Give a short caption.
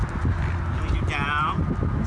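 Corgi puppies whining in short, high-pitched whines, about five of them spread through the stretch, with wind rumbling on the microphone.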